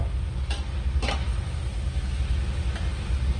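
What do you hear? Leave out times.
Chicken frying in a large stainless steel pot, with a metal slotted spatula scraping and knocking against the pot as the pieces are stirred and more raw chicken is tipped in from a metal tray. A steady low hum runs underneath.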